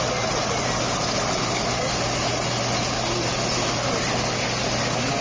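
Steady outdoor rushing ambience with a constant low hum and faint distant voices of people talking.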